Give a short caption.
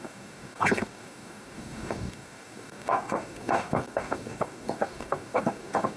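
Kitchen knife chopping a block of ham on a wooden cutting board.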